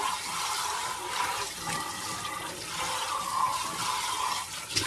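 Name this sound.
kitchen faucet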